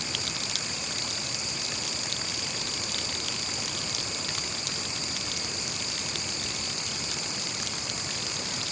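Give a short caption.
Water trickling steadily into a concrete pond under a constant high-pitched insect drone, with a few faint clicks.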